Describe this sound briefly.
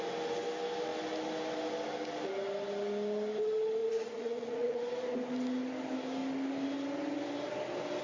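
Kintetsu 1259 series electric train with Hitachi GTO-VVVF inverter control, running with its traction motors whining in several stacked tones that climb steadily in pitch as it gathers speed, over steady running noise.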